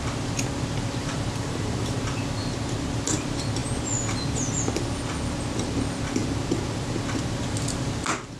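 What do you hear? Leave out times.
Small, sharp metallic clicks and taps of steel tweezers and a tiny return spring on the film-advance mechanism of a Kodak Retina IIIS camera as the spring is worked into place.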